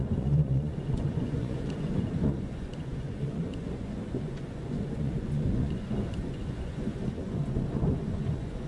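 Thunder rumbling low and long through a storm, loudest about half a second in, with rain falling.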